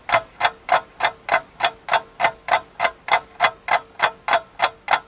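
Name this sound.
ticking clock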